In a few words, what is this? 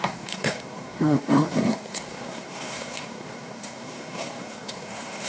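paper napkin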